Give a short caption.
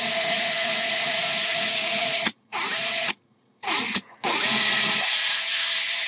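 Cordless drill spinning a brass lighter part held in a fold of abrasive paper: a steady motor whine with a sanding hiss. The drill stops briefly several times and restarts.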